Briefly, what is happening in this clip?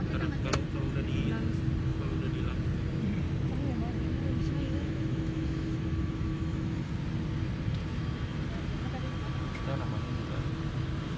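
Steady low rumble of a Boeing 787-8's engines and airframe heard inside the passenger cabin as the airliner rolls along the ground.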